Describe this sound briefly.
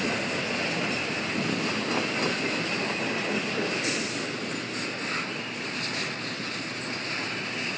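Double-stack intermodal freight train rolling past.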